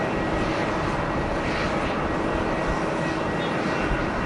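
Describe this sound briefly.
Boeing 767-300 jet engines running at low taxi power: a steady roar with a constant high whine.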